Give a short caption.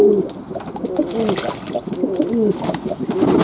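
Fantail pigeons cooing over and over, low wavering coos from several birds.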